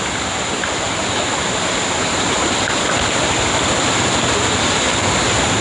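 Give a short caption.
Steady rush of water, growing slowly louder.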